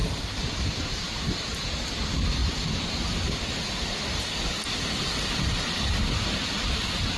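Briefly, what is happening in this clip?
Wind buffeting the microphone in uneven gusts, over a steady soft hiss of light rain.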